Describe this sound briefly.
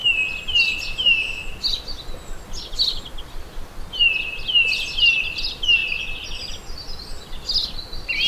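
Small birds chirping and singing continuously, in quick runs of short, falling chirps.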